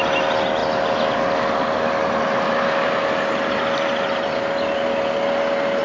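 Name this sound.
engine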